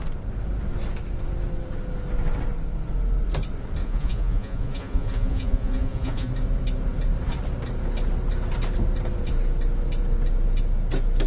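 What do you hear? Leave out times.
City bus driving, heard from the driver's cab: steady low engine and road rumble, with the engine note rising and falling as the bus slows and pulls through a roundabout.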